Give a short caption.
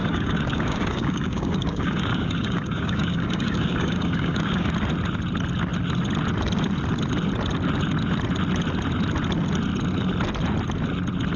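Steady driving noise of a vehicle at highway speed: a low, unbroken engine drone with road and wind rush over it.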